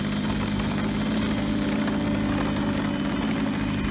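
Engine of a radio-controlled model seaplane running steadily as it taxis across the water on its floats.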